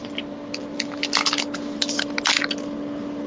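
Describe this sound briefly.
Scattered light clicks and taps of small plastic craft beads and their packaging being handled.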